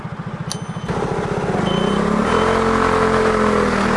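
Piaggio MP3 250 scooter's single-cylinder engine idling with an even low chug; about a second in it turns louder as the scooter pulls away, its pitch rising and then holding steady.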